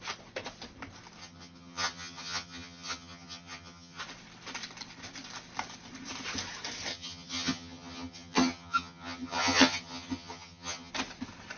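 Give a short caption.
A cardboard trading card box being opened by hand: scattered soft clicks, scrapes and brief tearing as the lid flap is pulled up, over a faint steady hum.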